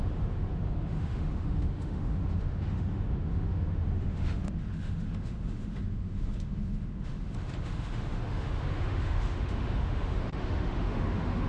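Steady low rumble of a passenger train car's interior, with a few faint clicks in the middle.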